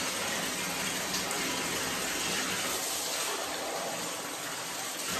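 Water running steadily from a bathtub faucet into the tub while a cup is filled to rinse a puppy.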